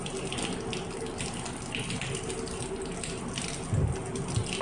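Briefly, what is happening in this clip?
Ring-necked parakeet gnawing and crunching at a round object held in its foot.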